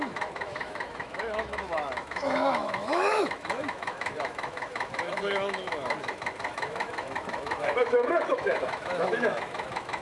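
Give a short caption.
People talking throughout, with an engine running steadily underneath.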